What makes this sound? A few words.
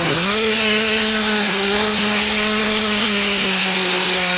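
chainsaw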